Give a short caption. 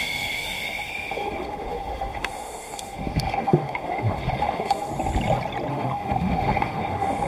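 Scuba regulator breathing heard underwater.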